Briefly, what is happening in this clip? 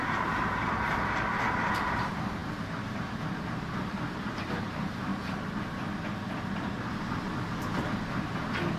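Ruffinatti IM30 machine running: a steady mechanical hum.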